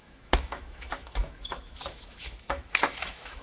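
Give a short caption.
Table tennis rally.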